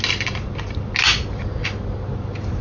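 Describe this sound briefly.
A few sharp clicks and taps from a plastic DVD case being handled, spread out singly and in pairs.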